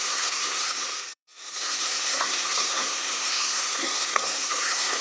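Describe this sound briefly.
Ginger-garlic paste, onions and whole spices sizzling in hot oil in a pressure cooker, stirred with a wooden spatula that scrapes and knocks against the pot; the paste is being fried until its raw smell goes.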